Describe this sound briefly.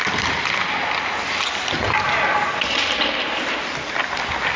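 Ice hockey skates scraping across rink ice with sticks and pucks clacking, and many short sharp knocks of pucks hitting sticks, pads and boards.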